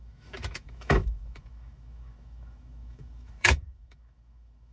Sound effects > Vehicles
Glove Box Open-Close
Jeep Wrangler Sahara Glove Box is opened and closed.
car, Jeep, glovebox, vehicle